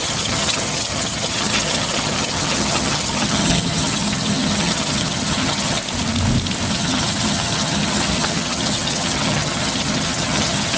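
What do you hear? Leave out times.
Heavy thunderstorm rain pouring steadily.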